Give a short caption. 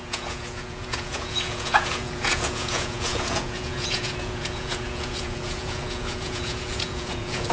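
Blue paper shop towel, wet with glass cleaner, being rubbed and wiped across the plastic top of a car battery: irregular scrubbing strokes with light taps and a few short squeaks, over a faint steady hum.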